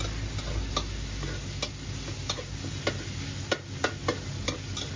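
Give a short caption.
Chicken pieces sizzling in oil in a steel wok, with the metal spatula clicking and scraping against the wok as it is stirred.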